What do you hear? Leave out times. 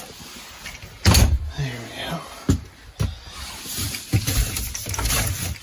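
Irregular knocks and thumps from things being handled and moved in a camper's small interior.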